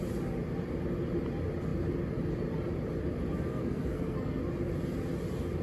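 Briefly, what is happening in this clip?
Steady low rumbling drone with a faint continuous hum, unchanging throughout.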